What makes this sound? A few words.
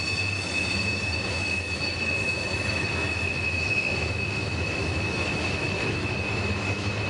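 train wheels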